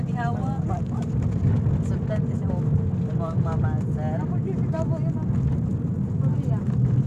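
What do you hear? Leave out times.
Steady low rumble of a moving vehicle's engine and road noise, heard from inside the vehicle, with faint indistinct voices now and then.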